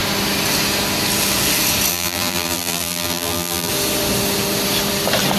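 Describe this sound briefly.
Hydraulic scrap baling press running, its power pack giving a steady hum and hiss as the ram pushes a compressed bale of scrap metal out of the chamber.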